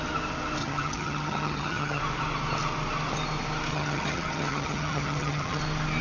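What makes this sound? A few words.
engine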